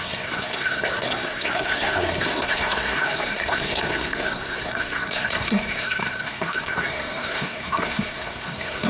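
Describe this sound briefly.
Grape juice pouring in a steady stream from the spout of a wooden basket wine press onto a perforated metal strainer in an aluminium basin, trickling and splashing with many small drips.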